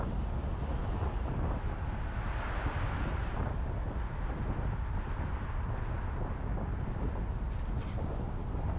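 Car driving with steady road and wind noise and wind rumbling on the microphone; the hiss swells briefly about two and a half seconds in.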